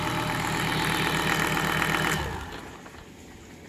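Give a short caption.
Nanni 5.250TDI turbo marine diesel idling steadily.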